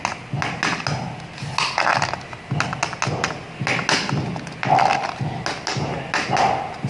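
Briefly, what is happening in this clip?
Plastic candy containers and foil-wrapped candy eggs handled by hand: scattered clicks and taps of plastic with foil crinkling.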